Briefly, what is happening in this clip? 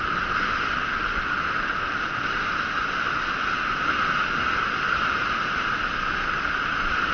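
Steady rushing of churning whitewater on a river standing wave.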